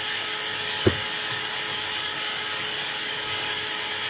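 Steady faint hiss and hum of background noise, with a single soft click about a second in.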